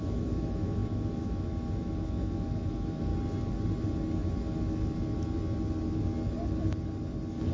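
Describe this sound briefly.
Boeing 737 jet engines heard from inside the passenger cabin as the airliner taxis: a steady low rumble with a few held whining tones above it.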